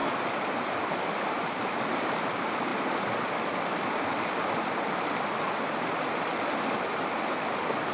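Shallow river flowing steadily over rocks, an even rushing of water.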